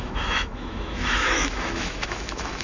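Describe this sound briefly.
A person's heavy, uneven breathing.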